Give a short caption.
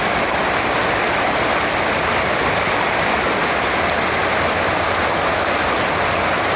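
Flash-flood water rushing through a desert wash, a steady churning of fast, muddy, turbulent current.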